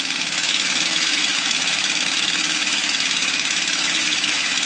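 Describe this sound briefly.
A 1-inch pneumatic impact wrench hammering continuously on a rusted-in, broken-off bolt seized in the gauge wheel bushing.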